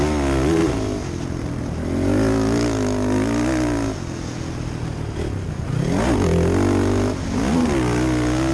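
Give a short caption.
Quad (ATV) engine revving up and dropping back over and over as it is ridden around a dirt motocross track.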